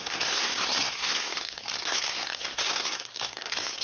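Clear plastic packaging crinkling and rustling, with many small sharp crackles, as a bagged item is lifted out of a cardboard box.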